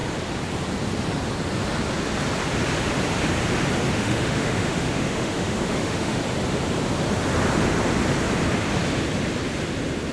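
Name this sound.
ocean waves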